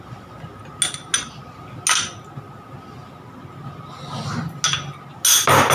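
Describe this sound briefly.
Metal spoon clinking against glass dessert bowls: a few light ringing clinks.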